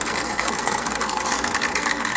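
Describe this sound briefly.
Old Ram bench grinder starting up and running, a loud steady whine of several pitches, a noise it has made for about 20 years, as a steel rivet on a chainsaw chain link is ground off against the wheel.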